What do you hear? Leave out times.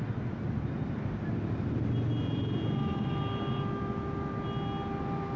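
Fairly heavy city street traffic: a steady rumble of car and motorbike engines and tyres.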